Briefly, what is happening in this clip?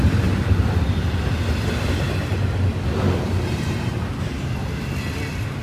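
Double-stack container freight train passing close by: a steady rumble and clatter of steel wheels on rail.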